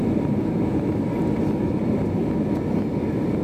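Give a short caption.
Steady cabin noise inside an Airbus A321 moving on the ground after landing: an even engine and rolling rumble with a faint steady tone above it.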